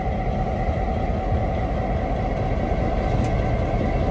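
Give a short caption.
Diesel locomotive engine running steadily as it pulls passenger coaches along the track.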